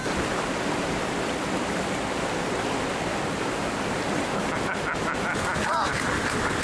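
Steady rushing noise of wind on the microphone outdoors. A bit past the middle comes a run of short, pitched clicks, about seven a second, lasting about two seconds.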